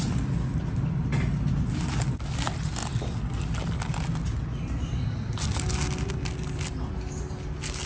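Rustling and clicking of merchandise and packaging being handled close to the microphone, over a steady low rumble of store background noise.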